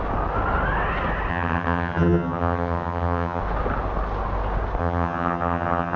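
Typhoon wind howling, rising and then falling in pitch, over a steady rush of heavy rain. A brief low thump about two seconds in is the loudest moment.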